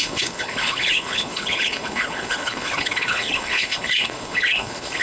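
Newborn Chihuahua puppies squeaking while they nurse: many short, high-pitched chirps at irregular moments.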